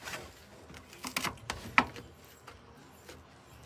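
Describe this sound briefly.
Kitchen knife cutting through a baked pizza's crust on a metal baking tray: uneven scraping strokes, with several sharp clicks of the blade against the tray.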